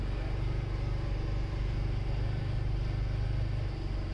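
Engine of a cabbed side-by-side utility vehicle running steadily while driving, heard from inside the cab as a constant low drone.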